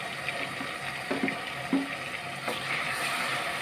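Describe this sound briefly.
Onion paste sizzling and crackling as it fries in hot oil in an aluminium pressure-cooker pan, stirred with a wooden spatula.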